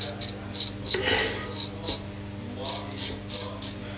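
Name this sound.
straight razor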